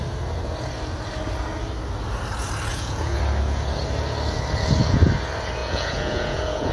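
Distant jet airliner's engines on the runway, a steady low rumble that swells a little in the middle. Wind buffets the microphone about four and a half seconds in and again near the end.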